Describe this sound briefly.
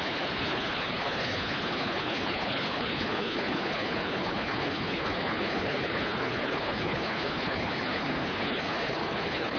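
Loud, steady rush of water pouring through a dam's flood spillway, unbroken throughout.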